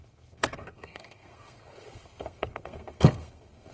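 Knocks and clunks of a bow-mount trolling motor being stowed on a bass boat's front deck. A sharp knock comes just under a second in, then a few light clicks, and the loudest thunk about three seconds in.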